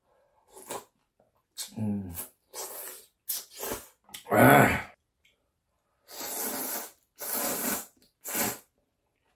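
Close-up mukbang eating sounds: broth and noodles slurped in a series of short, hissy sucking bursts, the loudest about four and a half seconds in, and a run of quick noodle slurps near the end.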